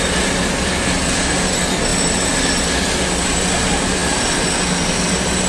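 Ground onion paste sizzling and bubbling steadily in hot oil and butter in a pan, the wet paste beginning to fry, over a faint low steady hum.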